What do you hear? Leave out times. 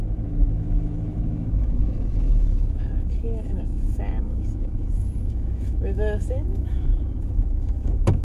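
Car cabin noise from inside a moving car: a steady low rumble of engine and road.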